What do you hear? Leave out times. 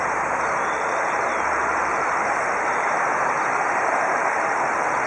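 Distant jet airliner engines running as the aircraft taxis, a steady rushing roar with no rise or fall, with faint high chirps over it.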